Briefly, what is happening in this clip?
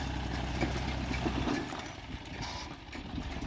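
John Deere farm tractor's diesel engine running steadily.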